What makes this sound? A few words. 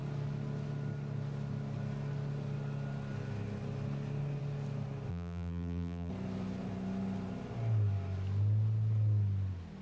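boat engine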